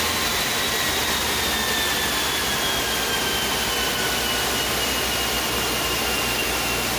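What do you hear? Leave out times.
Turbocharged Volvo engine on a chassis dyno.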